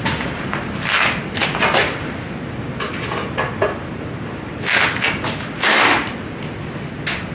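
Scattered clicks, scrapes and clunks of a screwdriver and metal parts being handled as the headlight is taken out of a 1978 Yamaha SR500, with a few knocks about a second in, more about five seconds in and the loudest about six seconds in.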